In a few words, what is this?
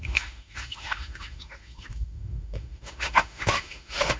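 water splashing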